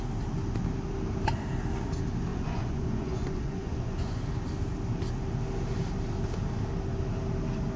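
Heathrow Connect Class 360/2 electric multiple unit running: a steady low rumble with a steady hum over it. There are a few light clicks and one sharper knock about one and a half seconds in.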